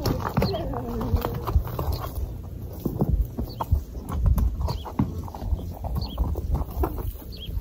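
Horse hooves knocking and scuffing irregularly on straw-covered dirt as the horse walks and shifts about. A short pitched sound falls in pitch about half a second in.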